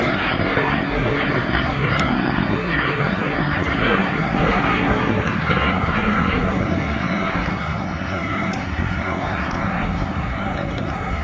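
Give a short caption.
Airbus A350 jet engines running as the airliner flies overhead and climbs away: a steady jet roar with deep rumble.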